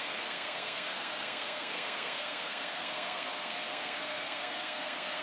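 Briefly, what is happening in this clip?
Steady roar of the Tad Somphamit waterfall, the Mekong's rapids rushing over rock.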